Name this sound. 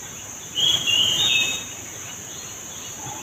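bird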